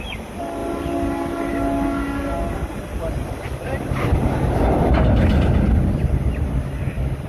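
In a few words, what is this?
train horn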